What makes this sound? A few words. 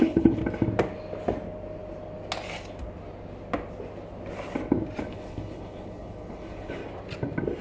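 dishes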